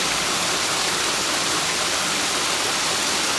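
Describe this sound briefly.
Water rushing steadily through a river lock's sluices.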